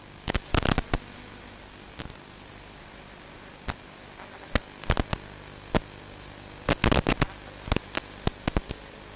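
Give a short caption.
Static hiss on an analog FPV video receiver's DVR recording, broken by sharp crackles.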